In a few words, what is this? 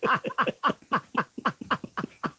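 laughter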